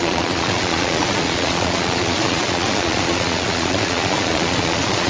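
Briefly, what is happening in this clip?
Waterfall rushing steadily, a continuous loud hiss of falling water.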